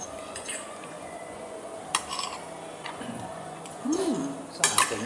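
Knife and fork clinking and scraping on a plate while cutting food, a few scattered clinks and then a cluster of louder ones near the end.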